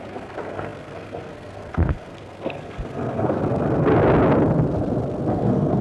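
Rumbling, crackling noise of a moving lava flow, with a sharp thump about two seconds in and a louder surge of rumble from about three seconds.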